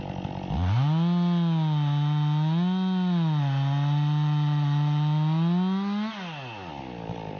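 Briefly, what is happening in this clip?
Gas chainsaw cutting wood: three long bursts at full throttle, its pitch dipping and recovering as the chain bites, with the engine dropping back to idle between cuts.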